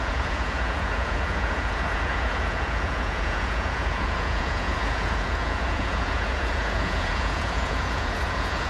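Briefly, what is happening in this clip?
Freight train with several diesel-electric locomotives passing close by: steady engine rumble and rolling wheel noise.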